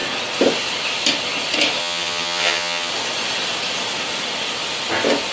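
Steady background hiss with a few light taps and clinks from a metal keyboard plate being handled, then a small cluster of taps near the end as it is set down on a wooden desk.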